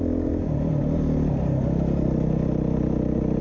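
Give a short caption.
Beta 390 RR-S dual-sport motorcycle's single-cylinder four-stroke engine under way, its pitch repeatedly climbing as the throttle opens and falling back at each shift or roll-off.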